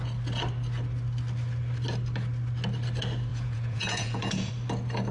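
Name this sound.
metal parts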